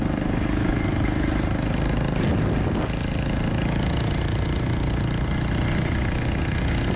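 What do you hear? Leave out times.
Dirt bike engine running steadily under way, its note shifting a few times as the bike changes speed.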